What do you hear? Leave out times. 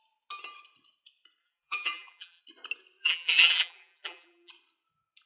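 Metal spoon and fork clinking and scraping against a ceramic plate and soup bowl: a series of sharp clinks.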